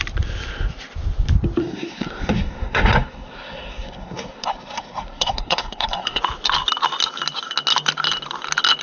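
Metallic clicking and clinking of a hand tool working on a small-engine carburetor's brass float bowl to take it off, with a sharp knock about three seconds in. In the last few seconds the clicks come thick and fast.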